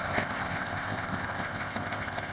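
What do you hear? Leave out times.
Massey Ferguson 385 tractor's four-cylinder diesel engine running steadily as it pulls a heavily loaded trolley.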